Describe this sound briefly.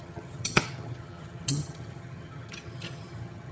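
Scattered sharp clicks of buttons and toggle switches being worked on a wooden toddler busy board, about six at uneven intervals, over a steady low hum.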